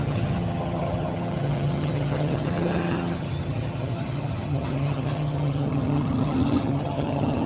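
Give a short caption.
Several small rally cars driving through a hairpin one after another, their engines revving up and down, the pitch climbing and dropping again and again as they shift.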